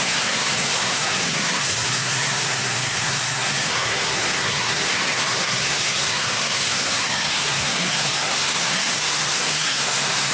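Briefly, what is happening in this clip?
Steady traffic noise of a busy city road: engines of passing vehicles running in a continuous hum of tyres and motors.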